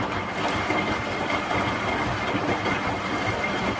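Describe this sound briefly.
Hoover front-loading washing machine on its 9-minute Refresh cycle, the drum tumbling wet laundry with water sloshing over a steady low hum.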